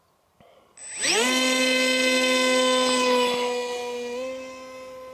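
A2212/5T 2700 kV brushless outrunner motor turning a Gemfan Flash 6042 two-blade prop on a 3S pack in a park jet. It spins up from silence about half a second in, its high whine rising quickly in pitch. It holds loud and steady, then fades as the plane flies away, stepping slightly higher in pitch near the end.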